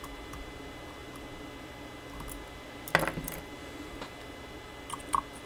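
Small metallic clicks and clinks of lock-picking tools working in a metal ZX5J lock: faint scattered ticks, a louder cluster of ringing clinks about two and a half seconds in, and two sharper clicks near the end.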